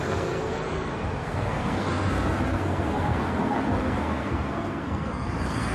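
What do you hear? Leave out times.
City street traffic: cars and vans driving past on a busy road, a steady mix of engine hum and tyre noise.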